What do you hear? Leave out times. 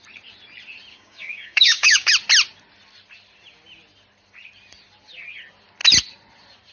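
Peafowl giving loud, harsh calls: three short bursts of about six quick notes each, with single calls between them. Underneath, small birds chirp steadily.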